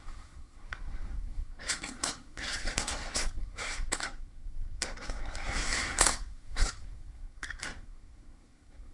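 Rustling and scraping from things being handled, in two stretches of a second or two each, with a few short clicks around them.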